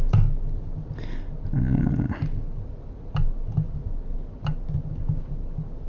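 Computer keyboard and mouse clicks: two loud, sharp clicks just after the start, then a few fainter, widely spaced ticks.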